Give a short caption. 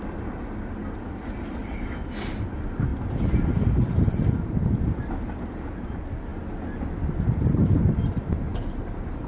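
Double-stack container train's cars rolling past: a steady low rumble that swells louder several times.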